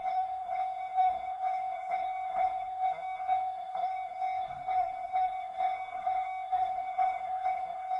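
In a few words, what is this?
level crossing bell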